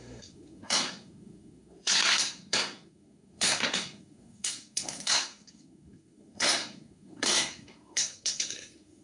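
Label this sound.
impact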